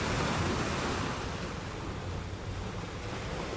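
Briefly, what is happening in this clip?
Small ocean waves breaking and washing up a sandy beach.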